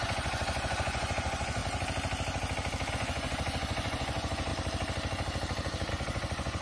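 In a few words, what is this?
power tiller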